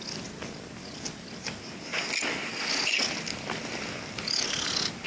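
Orange tabby cat purring softly, with a few brief scratchy clicks over it, the sharpest about two seconds in.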